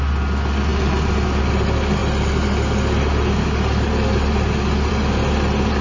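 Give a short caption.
Diesel engine of an asphalt paver running steadily at close range, a loud low hum.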